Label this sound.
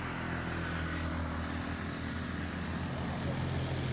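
vehicle engine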